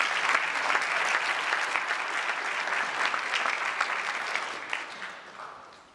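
Audience applauding, a dense crowd of hand claps that tapers off and dies away about five and a half seconds in.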